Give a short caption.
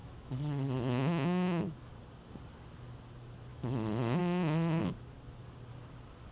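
Sleeping long-haired black-and-white cat snoring.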